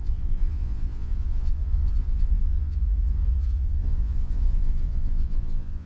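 Jeep engine and drivetrain rumbling low and steady as it crawls in four-low through snow, heard from inside the cab, easing off briefly near the end.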